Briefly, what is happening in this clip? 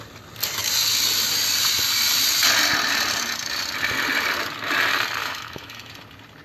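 Small electric motors and plastic gearboxes of battery-powered toy train locomotives whirring as they run on plastic track.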